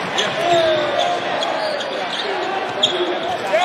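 Arena crowd noise with voices, and a basketball being dribbled on the hardwood court, its bounces heard as sharp knocks now and then.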